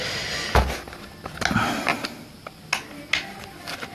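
Light scattered clicks and a knock about a second in, from a steel Allen key being fitted into a bolt and tapping against the black plastic end housing of a Hitachi NR90GC2 gas nailer. A short soft hiss at the start.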